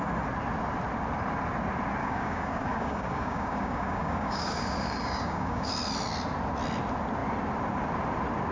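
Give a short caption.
Steady outdoor background rumble with a faint steady hum.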